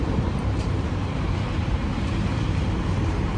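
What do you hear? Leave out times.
Steady outdoor noise of road traffic.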